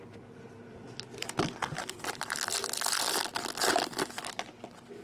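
Foil trading-card pack wrapper crinkling and crackling as it is handled and opened, busiest and loudest in the middle for about two seconds.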